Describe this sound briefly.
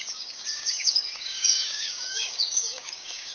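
Wild birds singing and calling: a mix of many high chirps, whistles and short trills.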